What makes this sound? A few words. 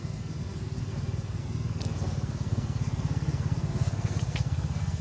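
engine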